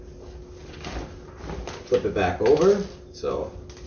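A man's voice, a few quiet, indistinct words, mostly in the second half, over a faint steady hum.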